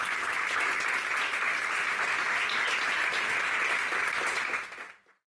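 Audience applauding with steady, dense clapping that falls away and cuts off about five seconds in.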